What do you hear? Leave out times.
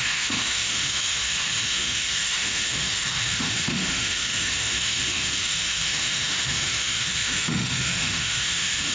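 Automatic ball valve assembly machine running.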